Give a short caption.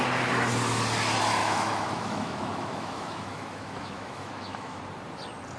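A car passing by.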